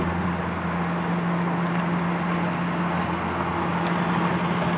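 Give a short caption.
Steady road noise inside a car's cabin at freeway speed: a constant low engine and drivetrain hum under tyre and wind noise.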